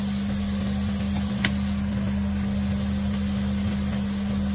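Zucchini noodles and mushrooms being stirred with a spatula in a nonstick frying pan, quietly sizzling, over a steady low hum from the kitchen. There is one sharp click, likely the spatula against the pan, about one and a half seconds in.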